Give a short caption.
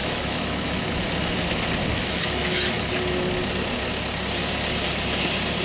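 Kubota mini excavator's diesel engine running steadily, with a hydraulic whine that comes and goes as the arm and bucket work.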